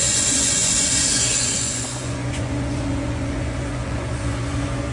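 A welding arc hissing steadily as a steel wheel center is welded into its rim, stopping about one and a half seconds in. After that a steady low hum remains, with a couple of faint ticks.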